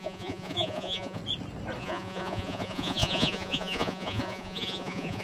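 A brooder-full of ducklings peeping, many short high calls overlapping in bunches, busiest about three to three and a half seconds in.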